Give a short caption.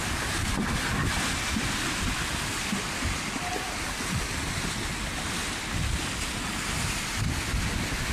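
Steady rush of a shallow river current, with splashing as people wade and haul flat-bottomed wooden boats upstream against it. Wind buffets the microphone in low gusts.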